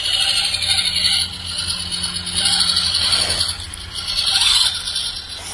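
Electric motor and gear drivetrain of a 1/18-scale RC4WD Gelande crawler whining at low crawling speed under a 1080 crawler ESC, with the tyres scraping over dry dirt as it climbs.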